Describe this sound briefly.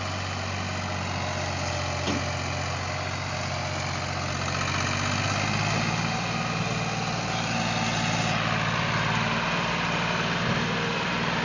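Massey Ferguson 260 tractor's diesel engine running hard under load as it strains to pull a heavily loaded sugarcane trolley, its note shifting up and down several times.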